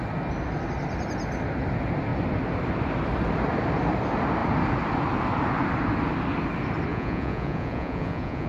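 Steady outdoor rumble and hiss that swells to a peak midway and then eases off, with a short bird chirp about a second in.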